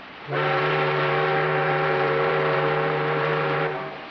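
A steamship's whistle blowing one long, steady blast that starts about half a second in and stops just before the end.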